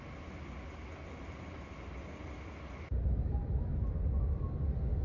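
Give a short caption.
Steady hum of a coach waiting at a street bus stop.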